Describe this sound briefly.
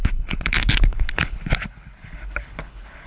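Skis scraping and chattering over groomed snow on a downhill run, with many sharp clicks.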